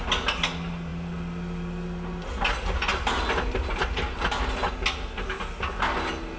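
Compact track loader running as it drives about carrying a steel plate on a vacuum lifting attachment, its engine rumbling steadily under repeated clanks and knocks as the machine jolts. A steady hum comes in for about two seconds, about half a second in.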